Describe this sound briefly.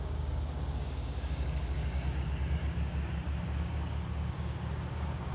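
Antique Brockway heavy trucks driving past one after another, their engines running low and heavy, with the engine pitch rising and falling as they pass.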